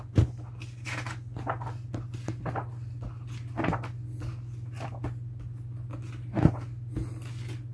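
Pages of a large glossy-paged book being leafed through by hand: a run of short, soft paper rustles and swishes. A faint steady low hum lies underneath.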